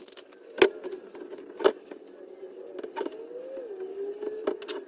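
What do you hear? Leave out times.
Irregular clicks, taps and light rattles of a steering wheel being handled as a leather cover is worked onto it, with its metal frame knocking on the worktable, over a steady low hum.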